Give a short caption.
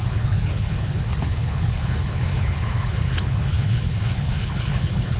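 Outdoor insects chirping in a high, evenly repeating pattern over a steady low rumble.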